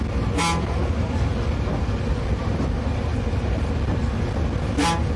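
Bus horn giving two short toots, about four and a half seconds apart, over the steady low rumble of the moving bus's engine and road noise heard from the cabin.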